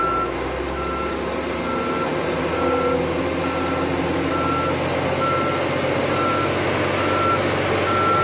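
Backup alarm on a John Deere crawler dozer beeping steadily, about one beep a second, as the dozer reverses with its tile plow. The dozer's diesel engine runs underneath the beeps.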